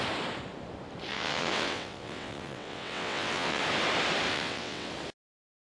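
Pacific surf breaking and washing up a sandy beach, swelling and falling back three times. The sound cuts off suddenly near the end, leaving silence.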